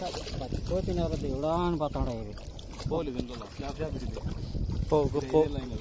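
Men's voices talking, mostly speech, over a steady low rumble of wind on the microphone and water around someone wading.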